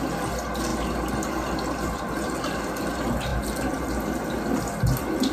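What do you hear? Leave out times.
Bathroom sink tap running while water is splashed on the face to rinse off a face mask, with a few knocks along the way.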